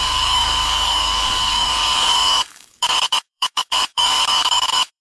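Loud, distorted static-like noise edited in as an effect: a steady high whine over a deep hum. About two and a half seconds in it breaks into a choppy on-off stutter, then cuts off abruptly to silence about four and a half seconds in.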